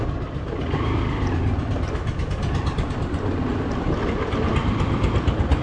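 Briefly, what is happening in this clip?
Motorcycle engine pulling in low gear up a rough, bumpy dirt track, revving up and dropping back several times, with clatter and knocks from the uneven ground.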